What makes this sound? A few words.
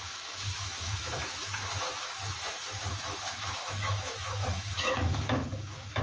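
frying pan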